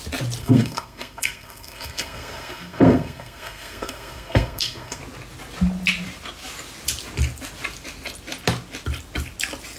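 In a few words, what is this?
chewing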